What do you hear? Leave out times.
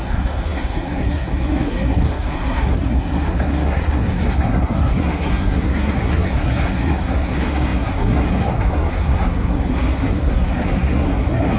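Mixed freight cars of a Union Pacific manifest freight train rolling past: a loud, steady rumble of steel wheels on rail with frequent clicks throughout.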